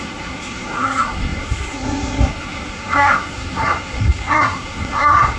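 A toddler making short, high-pitched vocal calls, about six in a row, each well under half a second and closer together in the second half.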